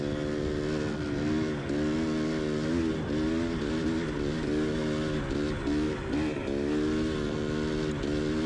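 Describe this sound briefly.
2019 KTM 300 XC two-stroke single-cylinder dirt bike engine running under way, its pitch rising and falling constantly with the throttle.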